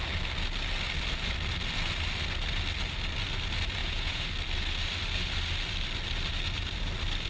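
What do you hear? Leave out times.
Suzuki V-Strom DL650XT's V-twin engine running at a steady cruise, mixed with wind rushing over the microphone. The sound is steady, with a heavy low rumble.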